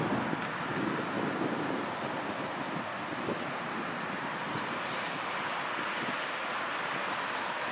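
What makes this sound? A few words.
traffic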